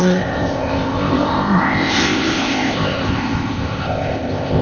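Classic racing motorcycles at speed passing close by one after another, each engine note dropping in pitch as the bike goes by and away: one right at the start, one near the middle and another near the end, with more engines running in the distance in between.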